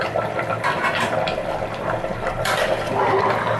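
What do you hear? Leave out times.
Chicken and bottle gourd curry simmering and bubbling in an open aluminium pressure cooker.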